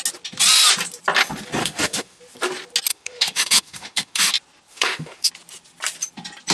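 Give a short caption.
Irregular clattering, clicks and knocks of metal parts, bolts and tools being handled and set down on a wooden workbench while a sonar transponder housing is taken apart.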